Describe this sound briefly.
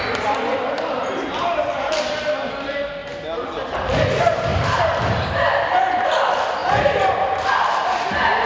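Basketball being dribbled on a hardwood gym floor during play, with repeated short bounces among players' and spectators' voices echoing in a large gym.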